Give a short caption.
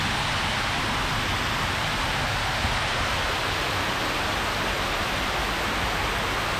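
Curtain of water pouring off the rim of a conical fountain canopy and splashing into the pool below: a loud, steady rush like standing in rain.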